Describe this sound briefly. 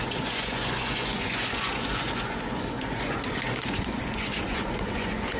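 A steady low hum with light clicks and a brief rustling stretch, the sound of handling near a running kitchen appliance.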